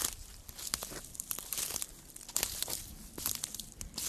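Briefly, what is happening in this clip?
Dry twigs and cut branches crackling and snapping in irregular clusters, the sound of brush being trodden on or handled.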